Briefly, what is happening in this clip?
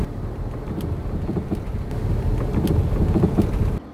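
Road rumble inside a moving car's cabin with irregular sharp knocks from the front end, the knocking suspected to come from the steering rack: the speaker says a worn tie-rod joint or a worn bushing may cause play and knocks in the rack.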